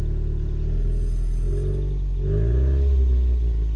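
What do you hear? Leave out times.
Car engine revved repeatedly while it stands, with clip-on whistle inserts in the exhaust tailpipe sounding a turbo-like tone that rises, holds and falls with the revs.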